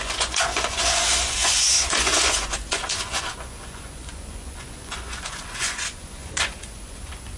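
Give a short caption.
Clear plastic sheet crinkling and crackling as it is handled and peeled away from paper wet with PVA glue, in irregular bursts with quieter stretches between.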